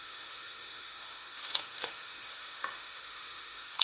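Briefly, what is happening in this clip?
Small bulgur-and-potato meatballs dropped one by one into a pot of boiling water.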